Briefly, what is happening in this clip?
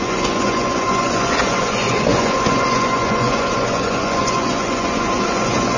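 Electric vegetable slicing and dicing machine running steadily, a motor hum with a thin steady whine, while tomatoes are fed into its hopper. A few light knocks.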